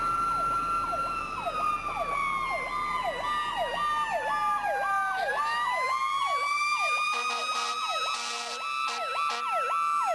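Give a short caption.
Fire engine's sirens.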